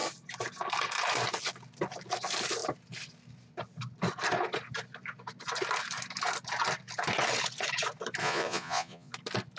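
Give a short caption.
Plastic shrink-wrap crinkling and tearing as a sealed box of 2019 Playoff NFL trading cards is unwrapped and its cardboard lid opened, with irregular crackles and rips throughout. A faint steady low hum runs underneath.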